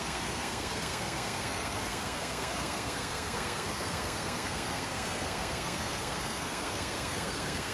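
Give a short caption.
River water pouring over a small stone weir and rushing through white-water rapids, a steady, even rushing that does not let up.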